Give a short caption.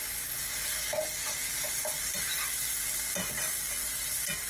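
Food sizzling as it fries in a pan.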